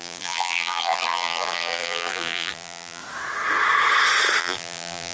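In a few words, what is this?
boiling water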